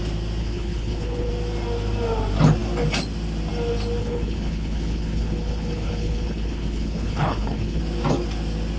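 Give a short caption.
Skid-steer loader engine running steadily, with a few sharp knocks.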